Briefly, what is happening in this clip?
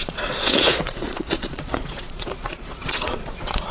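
Close-miked mouth sounds of someone eating spicy red-sauced shrimp: biting, chewing and crunching, with many sharp clicks and several louder, wetter stretches of eating noise.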